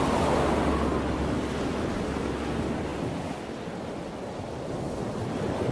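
Ocean surf and wind: a steady rushing noise that swells near the start and eases off a little later on.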